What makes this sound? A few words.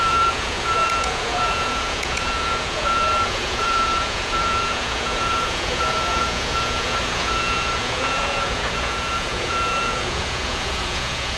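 reversing alarm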